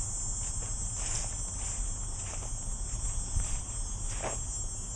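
A chorus of crickets chirping steadily, a continuous high-pitched trill, over a low background rumble.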